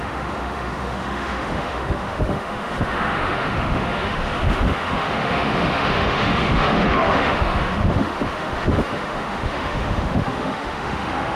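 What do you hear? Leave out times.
Jet aircraft engines.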